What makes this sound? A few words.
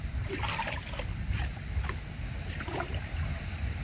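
water splashing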